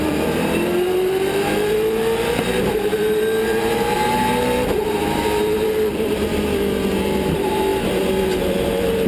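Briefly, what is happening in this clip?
VZ Holden V8 Supercar's V8 engine at racing speed, heard from inside the cabin.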